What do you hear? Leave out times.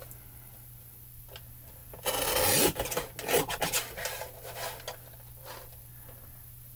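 Paper trimmer blade drawn through burlap.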